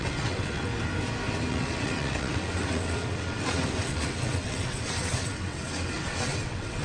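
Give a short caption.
Double-stack container well cars of a freight train rolling past at speed: a steady low rumble of steel wheels on the rails with clatter over the joints and a thin high whine above it.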